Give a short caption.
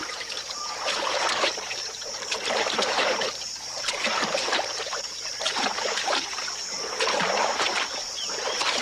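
Marsh deer bounding through shallow floodwater at a run, their legs throwing up a rapid, irregular string of splashes.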